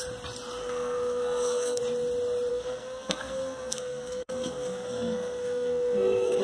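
A steady single-pitched tone, like a held hum. It drops out for an instant about halfway through, and a second, lower tone joins it near the end.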